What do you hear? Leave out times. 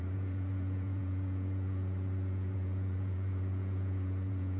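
Cabin drone of a de Havilland Canada DHC-6 Twin Otter in flight.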